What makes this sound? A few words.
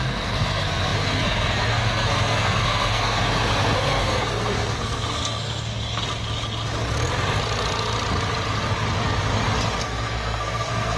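engine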